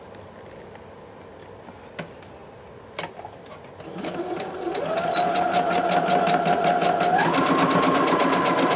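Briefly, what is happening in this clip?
Electric sewing machine stitching through layered fabric and batting. After a few faint handling clicks.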